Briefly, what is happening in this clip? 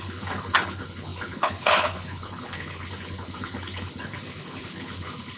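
Sattu-stuffed litti deep-frying in hot oil in a kadhai: a steady sizzle and bubbling.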